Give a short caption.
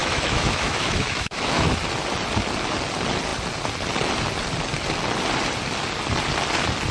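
Torrential rain pouring down in a gale, with the wind buffeting the phone's microphone in a heavy low rumble.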